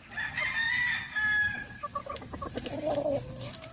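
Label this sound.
rooster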